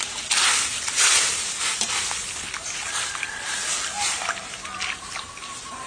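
Liquid bubbling and sloshing in a steaming pot as a utensil stirs it, with two short bursts of hiss a little over a second and about a second in.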